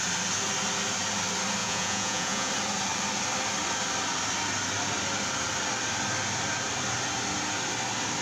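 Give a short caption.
Walk-behind floor scrubber dryer running steadily as it is pushed along: a constant motor drone with a steady high whine.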